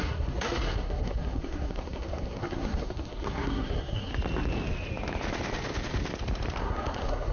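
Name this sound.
gunfire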